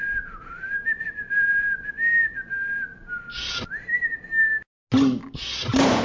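A person whistling a simple tune on one thin, slightly wavering note line for about five seconds. The whistle then stops and a few short noisy bursts follow near the end.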